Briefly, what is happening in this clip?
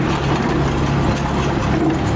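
Volvo compact excavator's diesel engine running steadily under work.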